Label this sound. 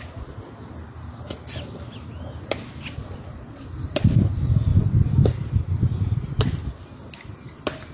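wind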